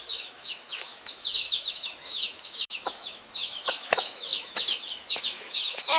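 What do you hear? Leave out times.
Small birds chirping, many quick high chirps overlapping one another, with scattered light clicks.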